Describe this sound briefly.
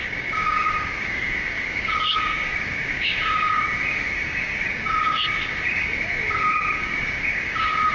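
Night-time nature ambience: a steady high insect chorus.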